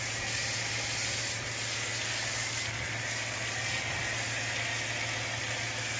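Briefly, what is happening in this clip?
Pressure washer spraying a jet of soapy water through a foam lance onto cattle and a brick floor: a steady hiss of spray over the washer's constant low motor hum.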